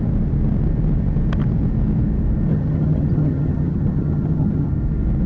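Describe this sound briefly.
Airbus A330 jet engines spooling up to takeoff thrust, heard from inside the cabin.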